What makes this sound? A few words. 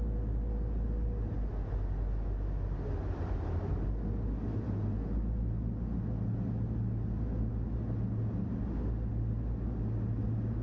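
boat engine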